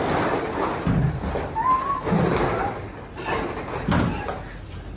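Thumps and knocks of toddlers' hands and feet on a wooden slide and playhouse, the loudest about four seconds in. A child's short voice sound about two seconds in.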